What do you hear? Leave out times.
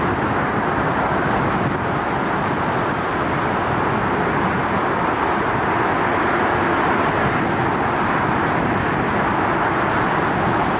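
Steady wash of distant city traffic noise, even throughout with no single vehicle standing out.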